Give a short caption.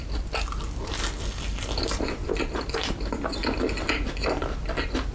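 Close-miked eating sounds: chewing, smacking and small wet mouth clicks of a crisp waffle filled with blueberry cream.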